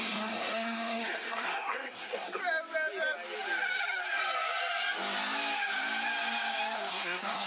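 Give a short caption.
Nissan 120Y rally car's engine revving with tyres squealing as it drifts, over voices from onlookers.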